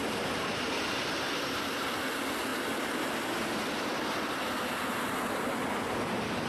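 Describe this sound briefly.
Long train of loaded fuel tank wagons rolling past close by: a steady, loud rumble and hiss of steel wheels on the rails.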